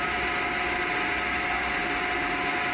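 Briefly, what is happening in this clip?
Steady machine hum of factory equipment: a constant hiss with several steady whining tones, unchanging throughout, with no cycling or impacts.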